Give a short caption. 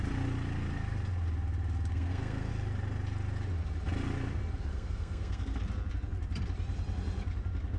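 Side-by-side utility vehicle's engine running steadily as it creeps over rough ground, with the metal calf catcher mounted on its side rattling.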